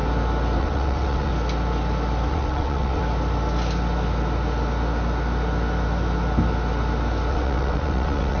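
Steady mechanical hum and hiss of a running room appliance, with a deep low rumble, a couple of faint clicks and a small knock.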